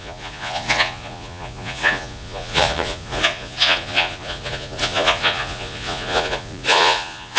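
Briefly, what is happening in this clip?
Plastic clicks, taps and rubbing as the white casing of a Samsung SmartThings hub is handled and turned over in the hands.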